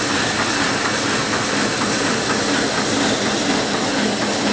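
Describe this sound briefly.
1988 Mitsubishi 1E-4 four-colour sheetfed offset press running with its sheet feeder working: a steady dense mechanical clatter over a constant hum and hiss.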